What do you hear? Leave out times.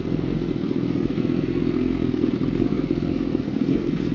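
Suzuki GSX-S1000's inline-four engine and exhaust on the move. The revs fall.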